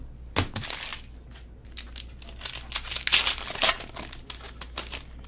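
Foil trading-card pack wrapper crinkling and tearing as it is opened: an irregular run of crackling rustles starting about half a second in, loudest in the middle.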